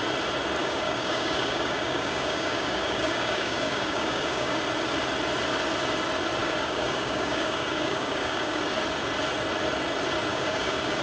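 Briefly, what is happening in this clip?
Handheld gas torch burning steadily with a constant hiss, its flame on a steel AK receiver to bring one spot up to cherry red for quenching.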